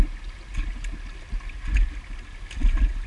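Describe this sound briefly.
Footsteps on the rocks and gravel of a shallow creek bed, heard as irregular thuds with a few sharper knocks, over a small stream trickling across stones.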